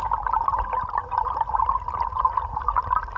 Utena, Lithuania, streamlet in a swamp
swampy place you can reach only in winter. small streamlet, hydrophone recording.
4 December 2021, ~16:00